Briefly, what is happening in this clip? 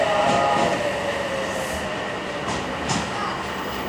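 Electric train running past.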